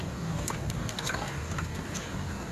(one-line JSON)
{"title": "淡水河, Bali Dist., New Taipei City - River Sound", "date": "2012-07-08 16:06:00", "description": "River Sound, Traffic Sound\nZoom H4n +Rode NT4", "latitude": "25.12", "longitude": "121.46", "altitude": "5", "timezone": "Asia/Taipei"}